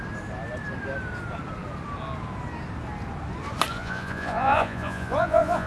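A siren wailing in slow rise-and-fall sweeps, a little under two cycles. About three and a half seconds in comes one sharp crack of a plastic wiffleball bat hitting the ball, followed by short shouts.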